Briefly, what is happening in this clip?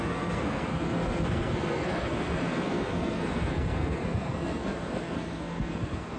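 New York City Subway train running alongside the platform with a steady electric hum and wheel noise.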